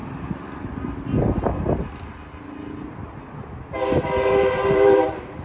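A multi-tone vehicle air horn blasts once for about a second and a half, several pitches sounding together, over the steady rumble of passing road traffic.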